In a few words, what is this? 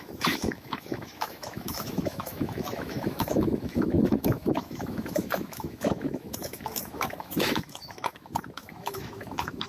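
horse hooves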